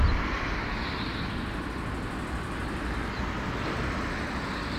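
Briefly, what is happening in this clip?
Four CFM56 jet engines of a taxiing Airbus A340-300 at low power: a steady, even noise with a strong low rumble.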